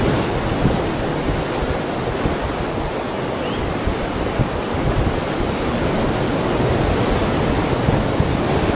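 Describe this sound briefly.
Steady rushing noise of wind and sea surf, with irregular low rumbles of wind buffeting the microphone.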